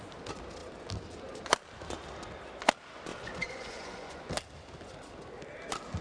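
Badminton rally: sharp racket strikes on the shuttlecock at irregular intervals, the loudest about one and a half, two and a half and four seconds in, over a low arena background.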